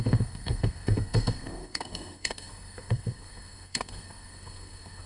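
Computer mouse clicking: three sharp clicks, two about half a second apart some two seconds in and a third about four seconds in.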